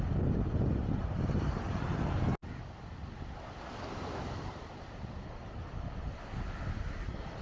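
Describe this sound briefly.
Wind buffeting the microphone over small waves washing onto a sandy shore, with gusts coming and going.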